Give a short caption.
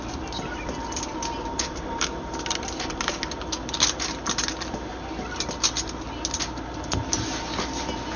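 Aluminium foil crinkling and scattered small clicks as hands fold and press empanada dough shells on a foil-covered counter.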